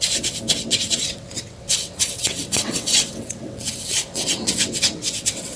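Paintbrush dabbing and scrubbing white paint in between the scales of a pine cone: faint, quick, irregular bristly scratches and taps.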